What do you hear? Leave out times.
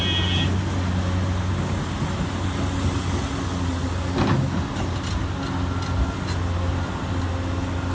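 Caterpillar 385C large hydraulic excavator's diesel engine running steadily under load while it digs and swings to load a dump truck.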